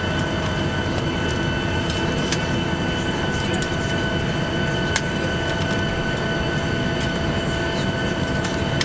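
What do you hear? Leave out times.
Steady cabin noise of a Boeing 737-800 taxiing: its CFM56 engines at idle give a low rumble under several constant whine tones.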